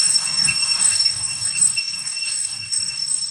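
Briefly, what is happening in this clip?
A steady high-pitched whine with a couple of overtones holds throughout.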